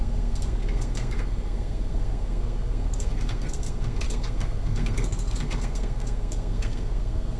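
Computer keyboard keystrokes, tapped in short scattered clusters as Blender shortcuts are entered, over a steady low hum.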